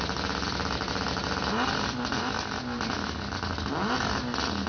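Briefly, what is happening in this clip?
Mitsubishi Lancer Evolution's turbocharged four-cylinder engine being revved in a series of short throttle blips, about four of them, rising and falling in pitch over a running idle.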